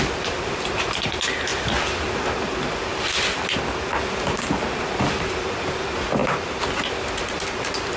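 Light scattered clicks and scrapes of a small blade cutting into a cardboard box to open it, with one louder knock about six seconds in.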